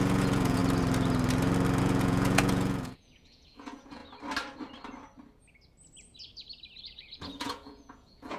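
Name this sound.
small engine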